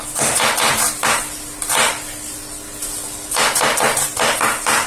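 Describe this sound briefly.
Kitchen knife slicing garlic cloves on a wooden chopping board.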